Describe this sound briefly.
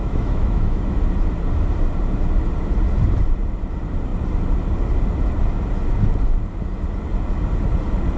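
Steady road noise inside a moving car's cabin: tyres on a wet road and the engine, a low rumble with a fainter hiss above it.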